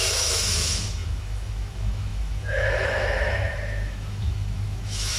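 A woman breathing slowly and deeply in and out, three faint breaths about two seconds apart, over a low steady hum.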